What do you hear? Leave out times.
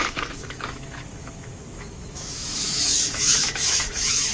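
Close rubbing and rasping handling noise.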